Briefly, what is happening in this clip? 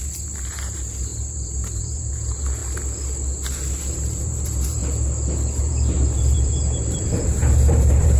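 A steady, high insect chorus, with faint rustles and clicks of hands working through wood-chip mulch and soil.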